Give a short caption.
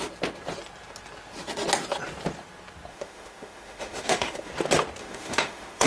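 Folding pocket knife cutting the seals on a cardboard box, with scratchy scrapes and clicks of the blade and the box being handled.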